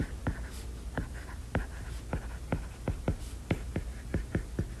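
Stylus tapping and scratching on a tablet screen while handwriting math: faint, quick clicks, about three a second, as each stroke touches down.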